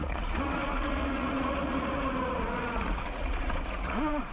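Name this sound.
RC boat motor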